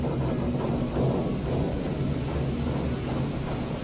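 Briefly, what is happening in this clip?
Muddy floodwater rushing across a street in a steady, dense roar, with a low steady hum underneath.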